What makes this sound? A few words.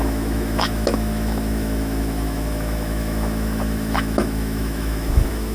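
electrical hum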